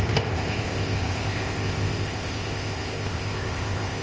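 A steady low hum with a background hiss, and one faint click about half a second in.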